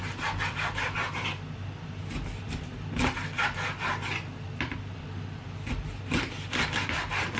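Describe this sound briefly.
Chinese cleaver cutting a large raw fish into steaks on a wooden cutting board: several bouts of quick back-and-forth scraping strokes as the blade saws through flesh and bone.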